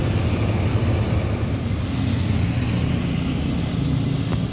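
Diesel engine of a Sinar Jaya intercity coach running as the bus drives by: a steady low engine drone with road noise.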